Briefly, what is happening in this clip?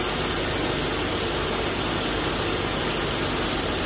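Steady, even hiss of room tone, with no other sound standing out.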